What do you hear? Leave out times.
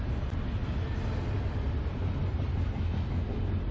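Norfolk Southern double-stack intermodal freight train's cars rolling past on steel wheels and rails: a loud, steady running noise that is heaviest in the low end.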